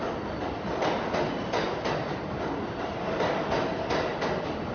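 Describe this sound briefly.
R188 subway train pulling into an underground station: heavy rumbling with a rapid run of wheel clicks over the rail joints as the cars pass.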